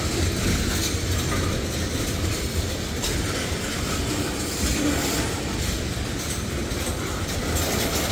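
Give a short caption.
Freight train tank cars rolling past, a steady low rumble with occasional clicks and clanks from the wheels.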